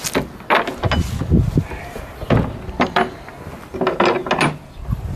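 Footsteps on gravel and grass, then the iron latch of an old wooden door clicking and rattling as it is unhooked and the door is pulled open.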